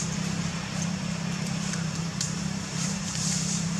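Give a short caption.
A steady low mechanical hum from a running motor, with scattered faint clicks and crackles over it.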